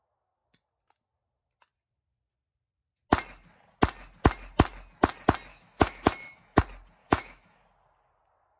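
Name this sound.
pistol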